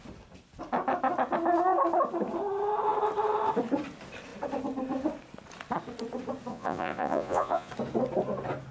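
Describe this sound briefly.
Several hens clucking as they crowd a bowl and feed, with frequent sharp taps of beaks against the bowl.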